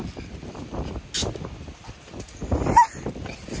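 Wind buffeting the phone's microphone in gusts, with a short indistinct vocal sound about three seconds in.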